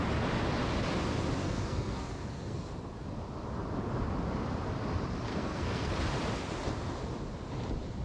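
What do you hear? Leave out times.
Ocean surf breaking close on a sandy beach: a continuous wash that swells with each breaking wave.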